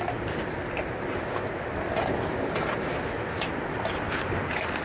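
Blue Bay Shepherd chewing a raw red sweet bell pepper, giving faint, irregular crisp crunches and wet mouth smacks.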